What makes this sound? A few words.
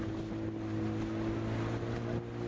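motorboat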